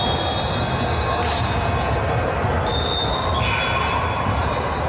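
Basketball game in a gym: a ball bouncing on the court over steady hall noise, with a few high-pitched sounds, each held about a second, around two and a half to three and a half seconds in.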